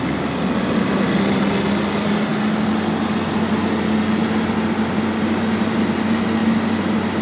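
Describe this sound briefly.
Diesel engine of a motor grader running steadily at work, a constant drone with a low hum.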